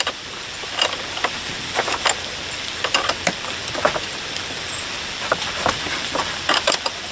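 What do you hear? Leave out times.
Irregular light metallic clicks and clinks of a wrench working on a hydraulic hose fitting at the base of a hydraulic cylinder, as the line is attached.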